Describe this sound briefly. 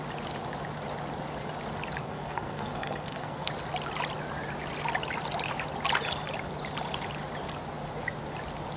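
Small waves lapping against the lake shore: a steady wash of water with irregular small splashes and slaps.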